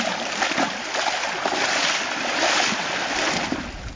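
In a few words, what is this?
water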